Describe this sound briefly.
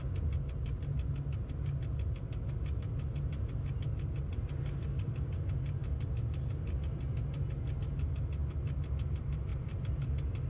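Steady low rumble inside the cab of an electric freight locomotive rolling slowly through a yard, without change in level.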